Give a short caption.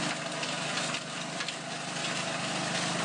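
A gold trommel plant running: a steady engine drone with gravel and rock rattling through the rotating screen drum and along the conveyor belt.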